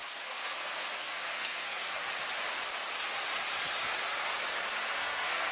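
Hailstorm: hail falling heavily and steadily, a dense, even hiss of countless small impacts with the odd sharper tick.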